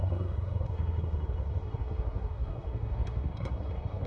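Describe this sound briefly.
A car's engine and tyre noise while driving, a steady low rumble.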